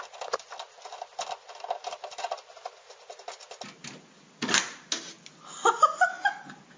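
Metal tool clicking and scraping rapidly against a water supply line fitting as it is worked loose, with a few louder knocks in the second half.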